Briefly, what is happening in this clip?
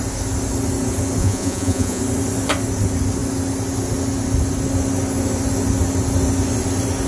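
Steady electrical hum with a high hiss from a Walter Surfox 305 electrochemical weld-cleaning unit while its wand cleans weld burn off the chamber welds.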